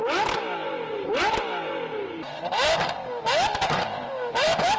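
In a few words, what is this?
car exhaust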